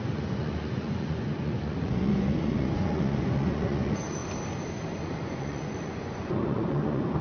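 Steady road and engine rumble of a moving car, heard from inside the cabin, with a faint thin high whine through the middle.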